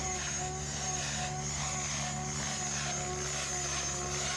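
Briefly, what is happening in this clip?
Mikado Logo 700 electric RC helicopter flying past, its Scorpion brushless motor and drivetrain giving a steady high whine over the swish of the main rotor blades.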